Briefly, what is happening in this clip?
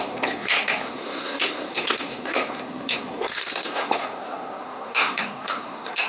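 Ratchet head of a torque wrench clicking in short, irregular bursts of strokes as rocker arm bolts on a 6.7 Cummins cylinder head are run down and tightened.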